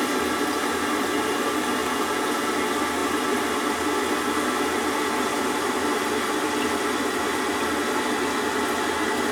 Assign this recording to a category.
Sound effects > Objects / House appliances